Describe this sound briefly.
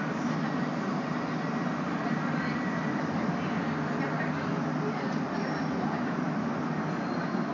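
Inside a Montreal metro Azur (MPM-10) rubber-tyred train running through a tunnel: a steady, loud roar.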